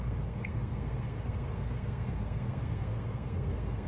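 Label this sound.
background hum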